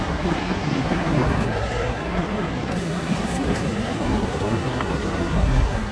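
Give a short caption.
Wind buffeting the microphone over surf washing against a rocky shore, a steady rushing noise.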